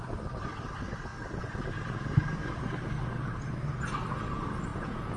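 Hero Xpulse 200's single-cylinder engine running at a steady cruising speed of about 40 km/h, with one short knock about two and a half seconds in.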